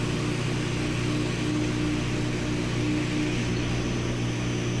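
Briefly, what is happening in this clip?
Air-assist air pump running steadily with a low hum and an airy hiss, together with the laser engraver working its cut.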